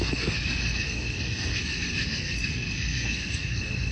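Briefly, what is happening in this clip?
A chorus of night insects trilling steadily at a high, even pitch, over a low rumble of background noise.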